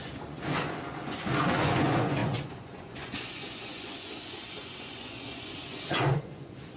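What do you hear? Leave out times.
Automatic four-head rinsing machine for 5-gallon water barrels running.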